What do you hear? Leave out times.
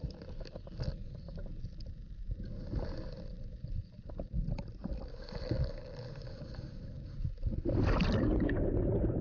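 Underwater scuba-diving sounds heard through a camera housing.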